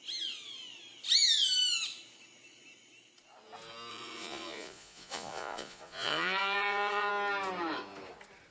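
A roadside hawk gives two high, falling screams, the second broken into quick descending notes. About three and a half seconds in, cattle moo twice: long, low calls, the second lasting nearly two seconds.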